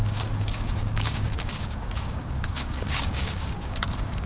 Appleton, WI, USA - Walk Between Con and Hiett
: The sound of crunchy leaves walking from the Con to Hiett, cutting along Main Hall Green.